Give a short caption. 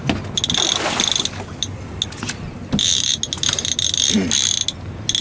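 Conventional saltwater fishing reel being cranked in three spurts, its gears giving a whirring, ratcheting buzz, with small clicks between the spurts, as a striped bass is wound up to the boat.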